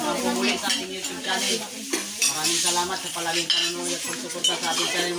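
Dishes, pots and cutlery clinking and scraping, many short sharp strikes.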